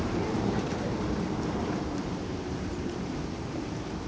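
Brévent aerial tramway cabin passing close overhead, its carriage running along the track ropes with a steady low rumble.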